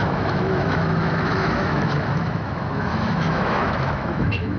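Steady outdoor background noise with a low rumble, with a short knock near the end.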